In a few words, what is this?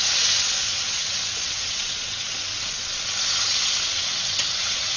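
frying food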